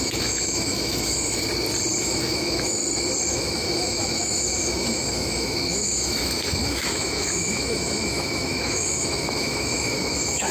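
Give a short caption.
Crickets and other night insects trilling steadily, with a higher chirp pulsing on and off.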